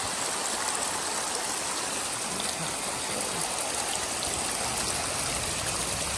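Small creek running steadily over its bed, a continuous rushing, babbling water sound.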